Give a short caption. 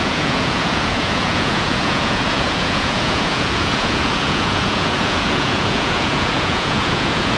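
Steady rushing of falling water from the Konaka waterfalls, a tall, narrow mountain waterfall, heard as an even, unbroken hiss across the gorge.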